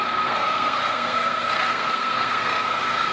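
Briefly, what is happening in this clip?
Handheld percussion massage gun running steadily on the body, with a constant high whine over its rapid motor hum.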